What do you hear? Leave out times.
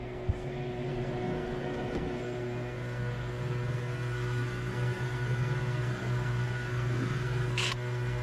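A steady low mechanical hum throughout.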